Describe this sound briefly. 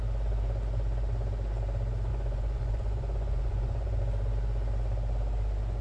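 Steady low mechanical hum, even throughout, with a rumbling low end.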